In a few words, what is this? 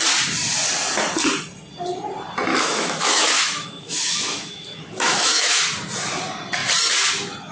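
cordless drill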